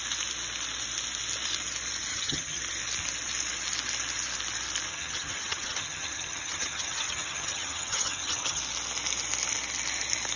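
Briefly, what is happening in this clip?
Hot fat and juices sizzling steadily in a pan around browned chicken pieces.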